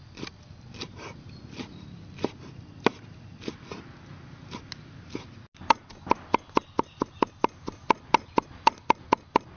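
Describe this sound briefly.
A cleaver chopping on a thick wooden chopping board.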